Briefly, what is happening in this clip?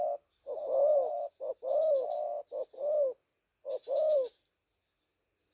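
Spotted doves cooing.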